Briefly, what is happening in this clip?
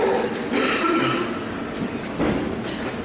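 Audience and stage noise in a hall while a choir waits to sing.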